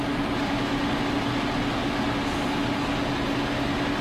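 Steady machine hum with one constant low tone, unchanging throughout.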